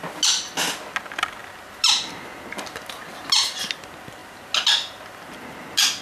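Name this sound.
parrot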